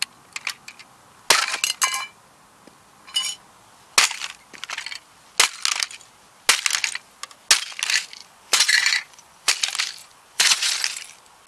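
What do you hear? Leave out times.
Boots stomping a red model Ferrari toy car against asphalt over and over: sharp cracks and snaps as its body and clear plastic window parts break apart, with broken bits scattering on the road.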